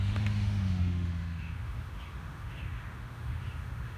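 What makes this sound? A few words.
engine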